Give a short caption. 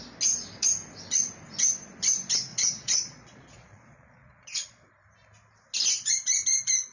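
Rosy-faced lovebirds chirping.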